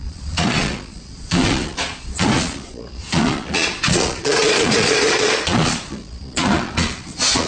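A run of sharp knocks and thumps, irregular and about one a second, from a dog jumping up and down on its hind legs on a wooden kitchen floor while food is spooned into its bowl. A short pitched sound comes about four seconds in.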